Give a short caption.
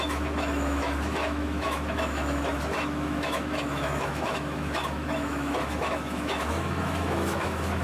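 Naarva S23 felling head on a tractor crane working birch stems: the engine and hydraulics run steadily under frequent irregular wooden knocks and clicks as the head grips and feeds the stem in pulses.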